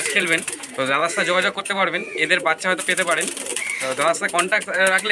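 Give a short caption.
Domestic pigeons cooing, with a man talking over them.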